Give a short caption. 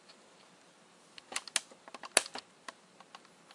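Handling noise: scattered light clicks and taps.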